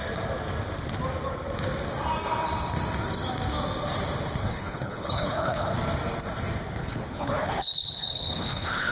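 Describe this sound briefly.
Basketball game in a gym: the ball bouncing on the hardwood floor amid players' calls, echoing in the hall.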